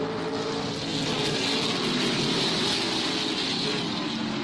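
A pack of racing pickup trucks running past the grandstand, several engines sounding at once with their pitches sliding. The sound swells about a second in and eases off near the end.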